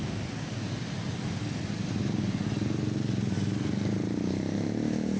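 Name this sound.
train horn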